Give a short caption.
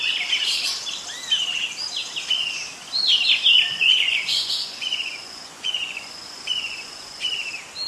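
Outdoor insect and bird chorus.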